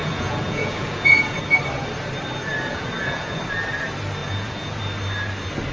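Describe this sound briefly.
Shop room tone: a steady low hum.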